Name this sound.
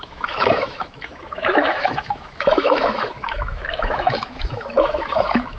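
bird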